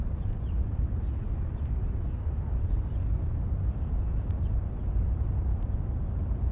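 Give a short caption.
Outdoor ambience: a steady low rumble with small birds chirping, short high calls scattered throughout.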